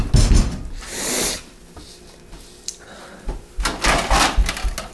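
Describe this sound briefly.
Kitchen cabinet doors and drawers opening and closing, with knocks and clatter as someone rummages inside a cupboard.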